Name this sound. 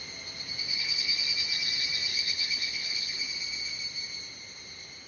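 cicada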